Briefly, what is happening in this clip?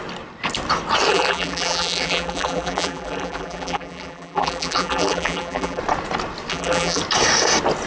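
Biting and chewing of sauce-coated pork intestine, close to a clip-on microphone. There is irregular mouth clicking.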